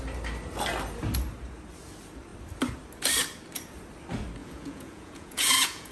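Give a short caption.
Metal tools clinking and knocking on the hub of an electric scooter's wheel motor held in a steel press frame, in scattered single knocks and clicks.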